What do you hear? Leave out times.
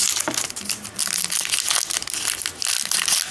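Foil wrapper of a Contenders football card pack crinkling and being torn open by hand, a dense run of irregular crackles.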